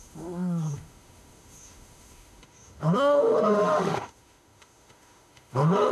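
Male lion roaring: a short call about half a second in, then two long, loud roars about three and six seconds in.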